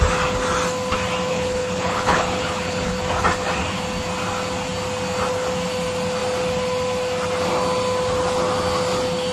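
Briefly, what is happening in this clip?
Vacuum cleaner running steadily with a constant high-pitched whine. Short scratchy rustles come and go over it.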